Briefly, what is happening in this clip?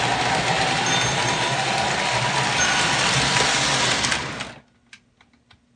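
Lionel postwar O-gauge 671 locomotive and 2403B tender running on tinplate track: a steady mechanical whir of the motor, gearing and wheels with a low hum.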